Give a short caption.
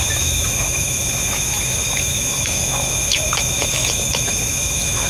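Night insects, crickets, singing in a steady high-pitched chorus at several pitches at once, with a few faint clicks here and there.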